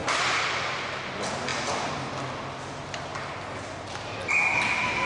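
Hockey game play: sticks and puck giving sharp clacks and thuds over a steady rink hiss, then a held high-pitched tone of about a second near the end.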